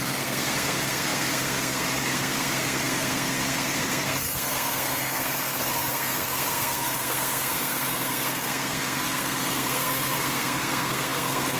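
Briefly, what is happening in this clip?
Horizontal band sawmill running with a steady mechanical drone and low hum, its teak log held on the carriage.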